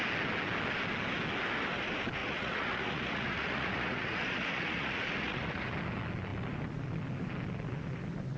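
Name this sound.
rumble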